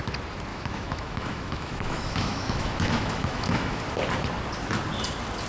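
Basketballs bouncing on a hard court: irregularly spaced thuds, some louder than others.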